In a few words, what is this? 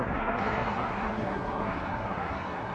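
ambient noise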